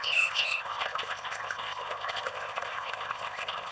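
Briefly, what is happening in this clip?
Running water trickling steadily.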